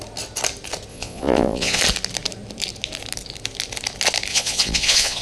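Plastic packaging of card sleeves being handled and torn open, crinkling and crackling irregularly, with one sharper snap about one and a half seconds in.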